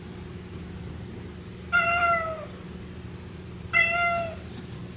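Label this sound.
cat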